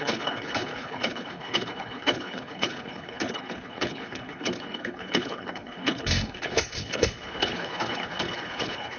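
1923 Fairbanks Morse 3 hp 'Z' hit-and-miss engine running, its pushrod, blocking lever and governor clicking in a steady rhythm, with a louder low thump about six and a half seconds in.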